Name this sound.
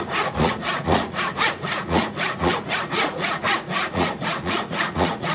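hand saw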